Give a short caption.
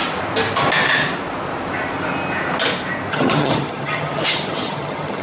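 Irregular knocks and clunks of tools and parts being handled on a workbench.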